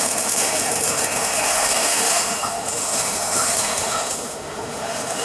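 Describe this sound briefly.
Handheld butane blowtorch hissing as it sears a scored raw fish loin, with the fat sizzling and popping under the flame.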